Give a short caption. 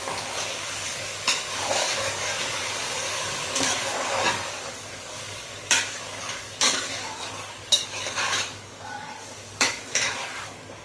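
Chicken, onion and tomato masala sizzling in oil in a pressure cooker as it is sautéed (bhuna). A spatula stirs it, scraping and knocking against the pot in irregular strokes over a steady sizzle.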